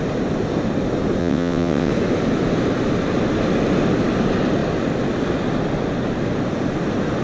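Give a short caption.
Surf breaking and washing up on a sandy beach: a steady rushing noise with no distinct events.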